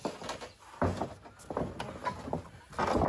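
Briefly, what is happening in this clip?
Thuds of wrestlers' bodies hitting a wrestling ring's mat and ropes.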